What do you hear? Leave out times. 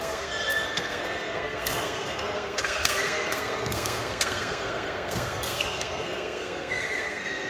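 Badminton rally.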